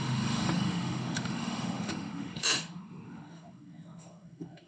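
Plastic housing of a Nokia 108 (RM-944) phone being worked apart by hand, with scraping, small clicks and one sharp snap about two and a half seconds in as a case clip lets go.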